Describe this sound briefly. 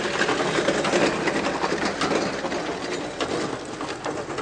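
Continuous rattling clatter of a horse-drawn farm implement at work: dense rapid clicks with no pause.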